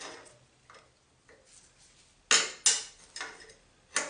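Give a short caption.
A hammer striking a steel punch to drive the upper steering head bearing race out of a Kawasaki Vulcan's steering head tube, metal ringing on metal. Light scattered taps come first.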